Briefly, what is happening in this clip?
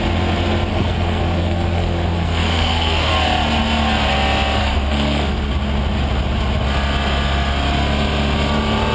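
AMC Javelin AMX race car's engine running hard, heard from inside the cockpit. Its pitch climbs under acceleration and falls back several times as the driver shifts and brakes.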